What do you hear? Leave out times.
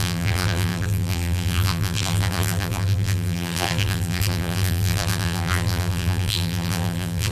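A pot of taco soup on the stove, giving scattered soft pops and bubbling, with an occasional click of a silicone spatula against the pan. A steady low hum sounds underneath.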